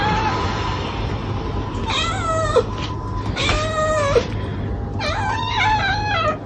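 Abyssinian cats meowing at the owner, begging for wet food: several long, drawn-out meows that each bend up and then down in pitch. A short, louder sound comes right at the end.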